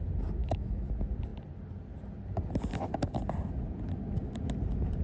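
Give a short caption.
Airbus A320 engines heard from inside the cabin.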